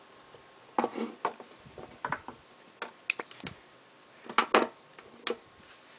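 Irregular clicks and clattering knocks as spark plug wires, their boots and a spark tester are pulled off, handled and set down on an ignition-coil test bench. The loudest knocks come a little past the middle.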